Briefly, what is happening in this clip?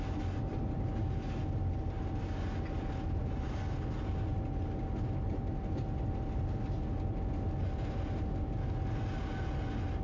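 Diesel locomotive running along the line, heard from its cab.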